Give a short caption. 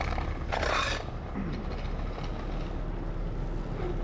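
Heavy rotator tow truck's diesel engine running steadily while the boom holds a loaded shipping container.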